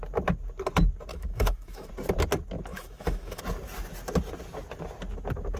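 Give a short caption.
Plastic overhead trim cover at a C7 Corvette's rear-view mirror being wiggled down off its spring clips: a run of irregular creaks and sharp plastic clicks.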